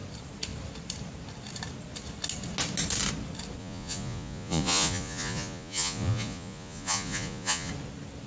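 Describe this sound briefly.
Small screwdriver working screws out of an amplifier board's metal back plate.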